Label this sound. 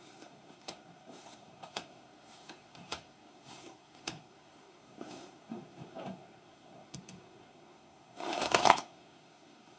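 playing cards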